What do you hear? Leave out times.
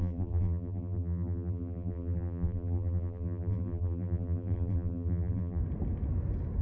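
Car cabin noise while driving: a steady low rumble of engine and tyres on the road.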